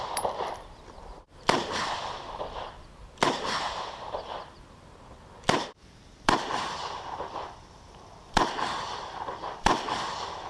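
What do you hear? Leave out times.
Pistol gunshots, each with a short echo.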